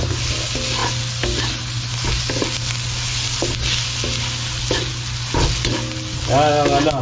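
Pork, garlic and onion sizzling in oil in a stainless steel wok. They are stirred with a wooden spatula that scrapes and clicks against the metal pan.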